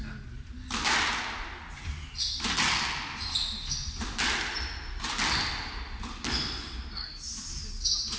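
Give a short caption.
Squash rally.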